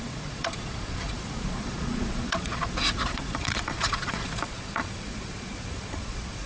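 A few sharp clicks and taps in a quiet room: a single click, then another, a quick run of several more past the middle, and one last one.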